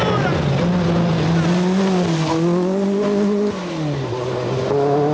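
Group B rally car engine revving hard on a gravel stage. Its pitch climbs and dips with the throttle, falls sharply about three and a half seconds in, climbs again, then drops once more near the end.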